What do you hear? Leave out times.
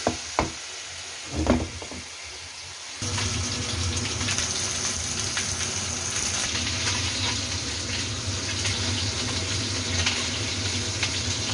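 A few sharp knocks over a quiet sizzle.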